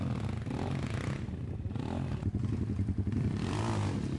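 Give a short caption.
250 cc Kayo enduro motorcycle engine revving up and down, its pitch repeatedly rising and falling as the bike is ridden off-road.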